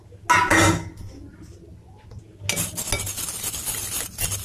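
Two sharp metallic knocks against a steel bowl, then, from nearly three seconds in, continuous scraping and clinking as a utensil stirs gram flour into water in the bowl to dissolve it without lumps.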